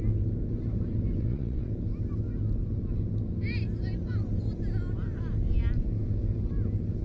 Bali District, New Taipei City - Yacht travel